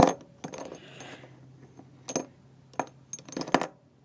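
Small hard makeup items clicking and clinking together as they are rummaged through in search of an eyeliner: a loud click at the start, scattered clicks after it, and several in quick succession near the end.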